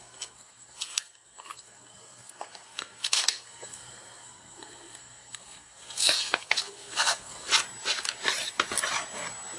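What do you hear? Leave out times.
Hands handling a plastic tablet and its new glass touchscreen digitiser while lining the panel up and pressing it into place.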